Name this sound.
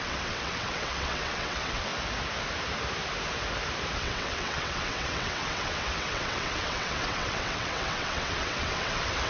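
stream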